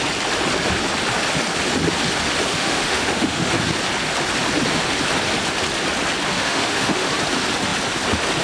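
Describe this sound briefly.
River water pouring over a weir into a churning pool, a loud, steady rush; the river is running high.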